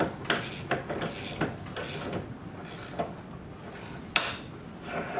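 Hand wrenches tightening a lock nut onto the bolt of a mower-deck gauge wheel clamped in a bench vise: a run of small irregular metal clicks and scrapes, with one sharp click about four seconds in.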